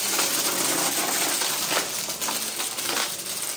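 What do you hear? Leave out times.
Bagless upright vacuum cleaner running on carpet, sucking up confetti, sequins and small bits of cardboard, which rattle and clatter up into the clear dust bin.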